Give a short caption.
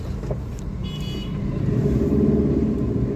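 Car engine and road rumble heard from inside a slowly moving car.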